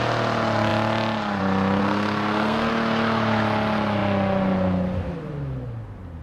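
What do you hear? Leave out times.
Car engine held at high revs while the car slides with its tyres spinning and smoking, the revs wavering with the throttle.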